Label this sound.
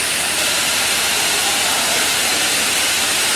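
steam locomotive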